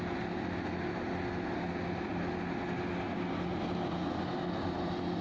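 Massey Ferguson 385 diesel tractor running a wheat thresher, the engine and the threshing machine humming steadily together at a constant pitch.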